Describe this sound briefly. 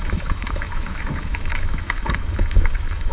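Underwater sound picked up by a GoPro Hero 3 Black in its waterproof housing.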